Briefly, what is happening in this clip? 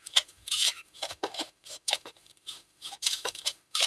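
Knife peeling a large, freshly dug yam: the blade cuts and scrapes off the thick skin in quick, irregular short strokes.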